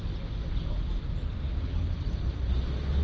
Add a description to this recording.
Traffic sound, in the park, Construction sound, Many sparrows